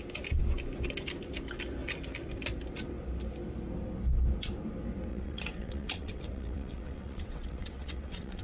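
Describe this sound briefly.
Small clicks and ticks of a precision screwdriver backing the fan screws out of an Acer Nitro 5 laptop, with screws and tools tapping on the plastic and metal of the open chassis.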